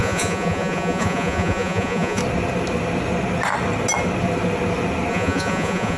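Two sharp clinks against a white ceramic bowl, about half a second apart, as ice cream mixture is scraped into it with a metal-handled silicone spatula. A few faint ticks come before them.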